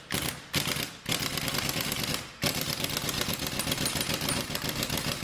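Corded electric impact wrench run in reverse, hammering a spring compressor's threaded rod loose on a car's front strut: a few short blips, then a long run of rapid hammering with one brief pause about two and a half seconds in.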